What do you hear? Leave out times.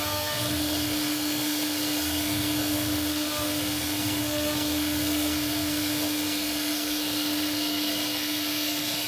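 CNC router spindle running steadily as its bit carves a relief pattern into a wooden door panel: a steady whine with one strong unchanging tone and a hiss over it.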